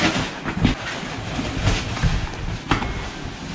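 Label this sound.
packing foam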